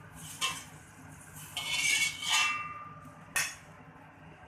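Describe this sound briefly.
Metal spatula scraping and clanking against a wok while scooping out the last of the stir-fried greens.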